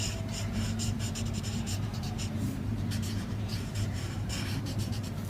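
Felt-tip marker scratching across paper in quick, short strokes as it fills in a solid black area, over a steady low hum.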